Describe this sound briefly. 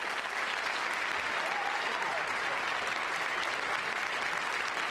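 Studio audience applauding, steady and sustained without a break.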